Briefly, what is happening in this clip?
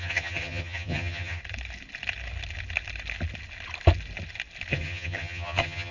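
Underwater sound picked up through an action-camera housing while a spearfisher swims: irregular muffled thumps and rumbles of water moving against the housing, scattered sharp clicks, and a steady high hiss.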